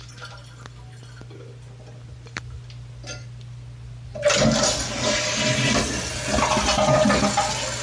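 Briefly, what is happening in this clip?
Kohler Cimarron toilet flushing.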